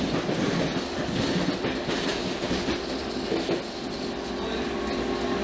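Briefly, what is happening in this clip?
UTDC H6 subway car running along the track, heard from inside the car: wheels rumbling and clattering over rail joints.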